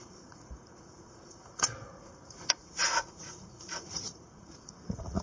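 A few sharp clicks and a short scrape spread over a few seconds, then a brief low rumble near the end.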